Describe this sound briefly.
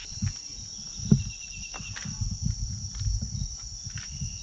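Tropical rainforest insects keep up a steady, high-pitched drone.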